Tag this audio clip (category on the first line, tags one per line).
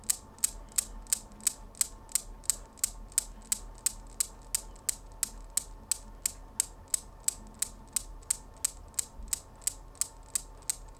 Sound effects > Objects / House appliances
away
Blue-brand
Blue-Snowball
clack
clock
continuous
fade
foley
newtons-cradle
tick
toy